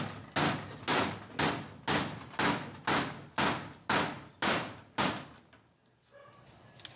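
Hammer driving nails to fix a wooden brace against a corrugated iron fence: a dozen sharp, evenly paced blows, about two a second, stopping about five and a half seconds in.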